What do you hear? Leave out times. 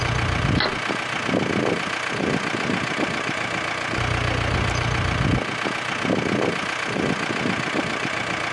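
A vehicle engine idling steadily.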